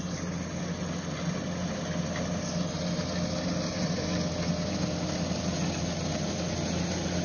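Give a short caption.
Kubota DC-105X combine harvester running steadily while cutting rice, its engine hum growing louder as it comes closer.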